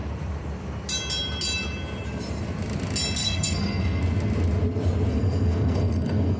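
Streetcar's bell rung in two quick clusters of strokes, about a second and again about three seconds in, as the car starts from a stop. Under it runs the streetcar's low rumble of motors and steel wheels on rail, growing louder as it pulls away.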